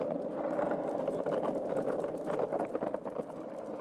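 Skateboard wheels rolling fast over asphalt, a steady rumble broken by many irregular clicks and knocks.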